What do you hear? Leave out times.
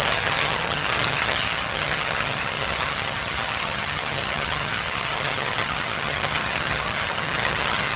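HO-scale model trains running along the layout's track.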